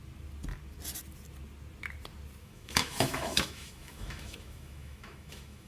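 A pen circling an answer on paper: a short cluster of scratchy strokes about two and a half seconds in, with a few faint ticks and rustles before it.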